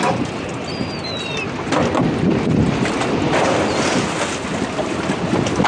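A few sharp knocks and clinks of gear being handled at a hand winch and its hook and cable: one just after the start, two close together about one and a half seconds in, one near the end. Under them runs a steady outdoor hiss of wind and water.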